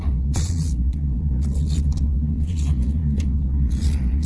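Paper paint-chip cards sliding and rustling against a tabletop as they are handled, in about six short swishes, over a steady low hum.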